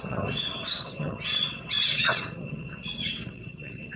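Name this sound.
bird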